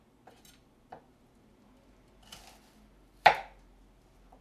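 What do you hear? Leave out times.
Kitchen knife slicing through a firm Korean radish and striking a plastic cutting board.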